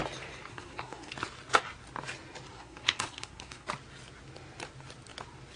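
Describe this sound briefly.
Planner sticker sheets and paper being handled and leafed through: crinkling and rustling, with many small irregular clicks and taps.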